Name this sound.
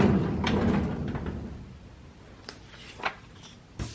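drawer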